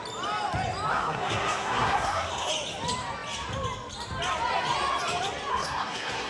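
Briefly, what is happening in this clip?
Gymnasium crowd chatter and shouting with a basketball bouncing on the hardwood court, in a large echoing hall.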